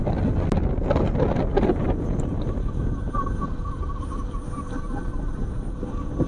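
Wind buffeting the microphone and road noise from riding along at speed on an electric scooter, a steady low rumble.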